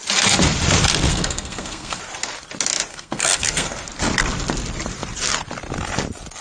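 Footsteps crunching on frozen snow, a string of irregular loud scuffs with knocks and rattles among them.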